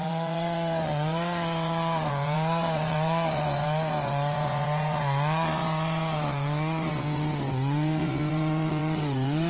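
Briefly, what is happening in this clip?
Two-stroke chainsaw cutting wood at full throttle, its engine pitch wavering as the chain bites.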